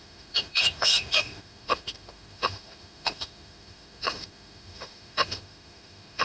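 Large kitchen knife slicing a cucumber lengthwise on a round wooden chopping board, the blade knocking on the wood with each cut: a quick cluster of knocks about half a second in, then single knocks about once a second.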